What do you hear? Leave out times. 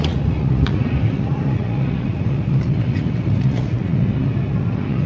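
Steady low hum of a supermarket's refrigerated dairy case.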